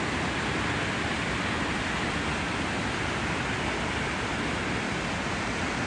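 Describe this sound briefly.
Small jungle waterfall pouring onto rocks: a steady, unbroken rush of falling water.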